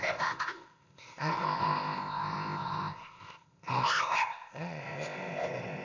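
Dog growling in long, low stretches while guarding its food, broken by two sharper snarling outbursts, the loudest about three and a half seconds in.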